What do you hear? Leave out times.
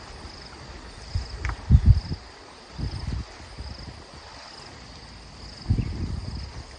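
Insects chirping in a steady, evenly pulsing high drone, with a few short low thumps.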